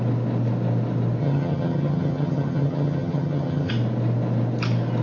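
Steady low hum of room background noise, with two short sharp clicks about a second apart about two-thirds of the way through.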